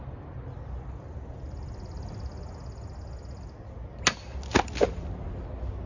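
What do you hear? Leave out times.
Cold Steel 1796 light cavalry sabre cutting plastic soda bottles.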